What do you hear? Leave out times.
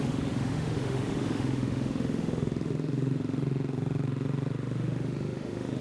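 A motor vehicle's engine running close by, heard as a steady low drone over the continuous rush of a waterfall.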